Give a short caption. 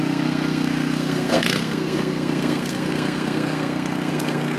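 AL-KO Snowline 760 TE snowblower's 13 HP petrol engine running steadily as the machine clears and throws snow.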